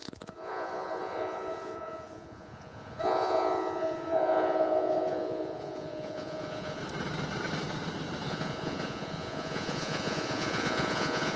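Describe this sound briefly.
New Jersey Transit passenger train sounding its multi-tone horn in two blasts.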